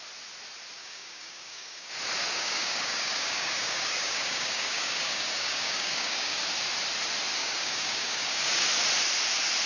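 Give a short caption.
Rushing water of the Kuang Si Falls cascades pouring over rock into pools: a steady, unbroken wash of falling water that changes level abruptly several times, louder in some stretches and softer in others.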